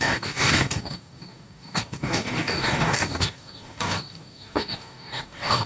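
Cattle jostling and feeding at a bucket of rice bran mixed with salt: irregular scuffing, rustling and a few knocks, with faint short high bird chirps.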